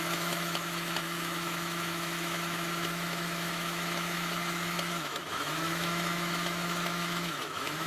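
A 1000-watt Orange blender's motor runs at speed, grinding dried turmeric to powder in a steel dry-grinding jar: a steady motor hum over the hiss and rattle of the grinding. Twice, about five and seven and a half seconds in, it cuts out briefly and spins back up.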